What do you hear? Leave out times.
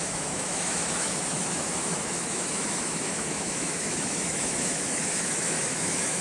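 Muddy, fast-flowing Neelum River rushing over rocks in white-water rapids: a loud, steady rush of water.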